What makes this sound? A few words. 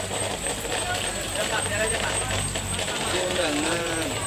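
people talking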